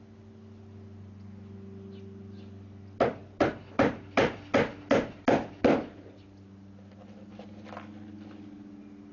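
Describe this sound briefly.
Hammer driving nails into wooden ceiling framing: three runs of about eight quick blows each.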